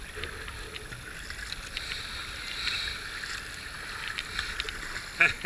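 Racing kayak being paddled: the paddle blades swish and splash through the water, with water dripping off them. There is a sharp knock near the end.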